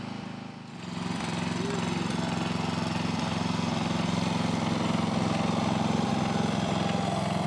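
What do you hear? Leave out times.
Riding lawn mower's engine running steadily, growing louder and fainter as the mower drives nearer and farther.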